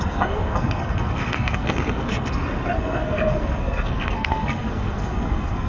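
Ducks calling now and then: scattered short calls, with one longer, slowly falling call about two and a half seconds in. A steady low outdoor rumble runs underneath.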